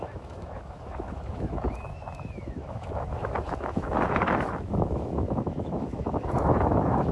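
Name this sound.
siren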